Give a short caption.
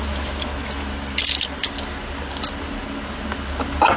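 Scattered small clicks and taps of a plastic utility knife being handled with a small screwdriver while its blade is changed.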